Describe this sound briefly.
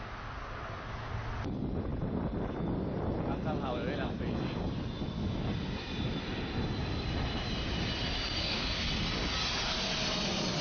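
A fixed-wing aircraft, likely a jet airliner, passes low overhead.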